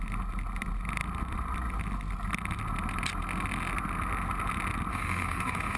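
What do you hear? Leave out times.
Four-wheeler (ATV) engine running steadily under way on a rough trail.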